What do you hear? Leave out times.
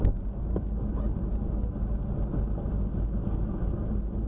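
Car engine idling, heard from inside the cabin as a steady low rumble, with a few short knocks.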